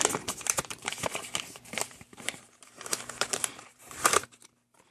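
Pink anti-static plastic zip bag crinkling and rustling in the hands as it is pulled open to get a circuit board out, in irregular bursts of crackles that stop near the end.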